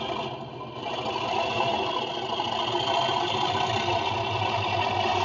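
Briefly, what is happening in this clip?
Accurascale OO gauge Class 37 model locomotive's sound decoder playing English Electric diesel engine sound through its onboard speaker as the model runs.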